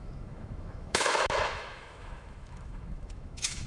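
A single shot from a Mossberg Persuader 12-gauge pump shotgun firing a light 24-gram fibre-wad shell, about a second in, with a ringing tail that dies away over most of a second. A shorter sharp noise follows near the end, and wind rumbles on the microphone throughout.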